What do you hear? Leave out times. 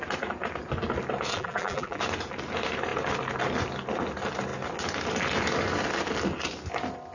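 Spatula stirring and scraping a purple yam and milk mixture in a nonstick pan: irregular wet slaps, squelches and scrapes as the ube halaya thickens.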